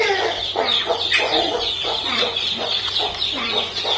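A string of short animal calls, several a second, right after a longer pitched call that falls away at the very start.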